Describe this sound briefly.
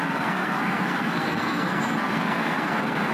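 Steady hum of distant road traffic, an even wash of noise with no change in level.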